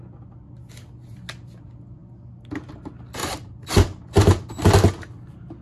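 Cordless DeWalt driver running in about four short, loud bursts in the second half, tightening screws on a wiring terminal block. A few faint clicks of handling come before.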